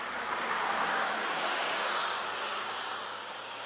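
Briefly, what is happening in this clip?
A road vehicle passing close by.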